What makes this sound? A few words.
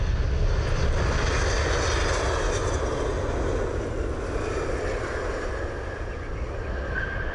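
jet engine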